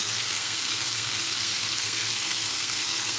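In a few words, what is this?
frying food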